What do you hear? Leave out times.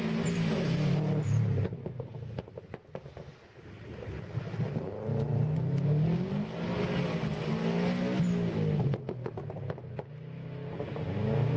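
Subaru Impreza WRX's turbocharged flat-four boxer engine revving hard and backing off again and again as the car accelerates and brakes through a tight rally sprint course.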